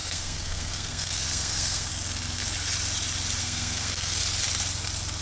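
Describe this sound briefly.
Salmon fillet sizzling in a coconut-oil and ghee mixture in a frying pan on an induction cooktop, over a steady low hum, with a couple of light tong clicks.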